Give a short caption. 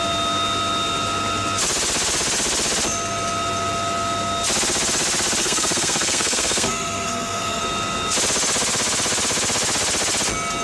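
GAU-21 .50-calibre door machine gun on a helicopter firing long, rapid bursts, cut off abruptly a few times. Later, a steady helicopter turbine whine and rotor noise run underneath.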